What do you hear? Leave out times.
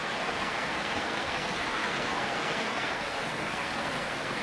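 Steady rushing of flowing water, as of a stream, running evenly throughout.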